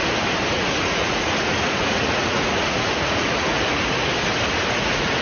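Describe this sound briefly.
Loud, steady rush of airflow over the microphone of a camera mounted on the wing of a C42 ultralight in flight.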